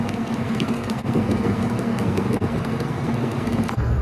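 Light, irregular clicks and taps of plastic and metal as hands work a DeWalt cordless drill's clutch and chuck end with a screwdriver while taking the drill apart, over a faint steady hum.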